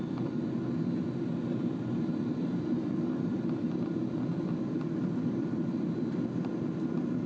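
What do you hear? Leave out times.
Steady cabin noise inside a Cathay Pacific Boeing 777-200 in flight: a low rumble of its Rolls-Royce Trent turbofans and the airflow over the fuselage, with faint steady whining tones above it.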